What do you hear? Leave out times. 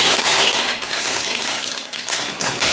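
Magnum Double ice cream bar wrappers crinkling and tearing as hands peel them open.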